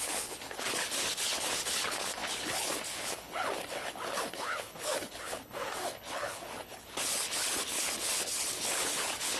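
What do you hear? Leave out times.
Zipper on a black fabric case being worked open and closed close to the microphone, with the textured fabric rubbing and scratching between pulls.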